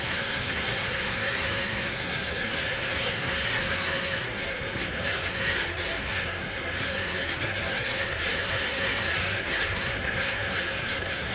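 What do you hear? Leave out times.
Motorcycle engine running at highway cruising speed, with wind noise over the microphone.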